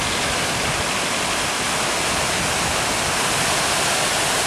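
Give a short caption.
Ocean surf breaking along the shore: a steady, unbroken rush of waves.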